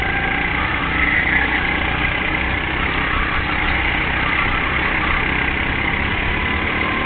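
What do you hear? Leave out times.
Go-kart engine running continuously, heard from on board the kart amid road and wind noise, its pitch drifting up and down with the throttle through the corners.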